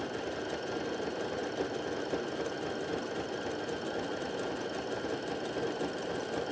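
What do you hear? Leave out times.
Brother HF27 heavy-duty sewing machine running at a steady speed as it stitches a wide zigzag through layered fabric.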